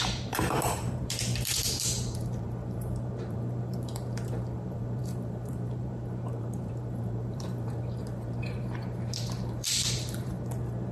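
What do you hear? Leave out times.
Dungeness crab leg shell cracking and crunching as it is broken open with a metal crab cracker.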